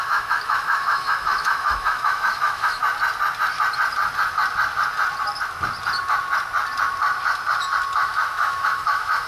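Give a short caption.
Soundtraxx Tsunami DCC sound decoder in an HO-scale brass N&W K1 steam locomotive, playing through the model's small onboard speaker.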